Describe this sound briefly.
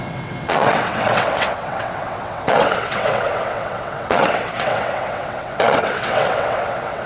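Remington 870 12-gauge pump-action shotgun firing 1¾-inch short shells.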